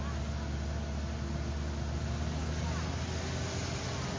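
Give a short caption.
Engine and road noise heard from inside a moving car's cabin.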